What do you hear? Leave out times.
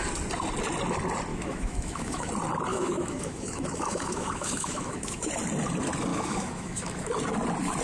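Wooden rowboat being paddled.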